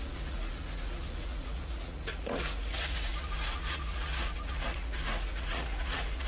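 Kitchen paper rubbing and dabbing on a radio's dial cloth wetted with degreaser: soft, repeated scuffing strokes from about two and a half seconds in, after a single light knock, over a low steady hum.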